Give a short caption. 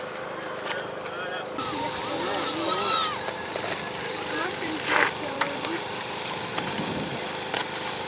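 Indistinct background voices of people talking, with no clear words, over a faint steady hum.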